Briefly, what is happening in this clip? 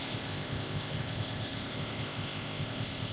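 Electric belt grinder running steadily: a constant motor hum under the even hiss of the moving sanding belt.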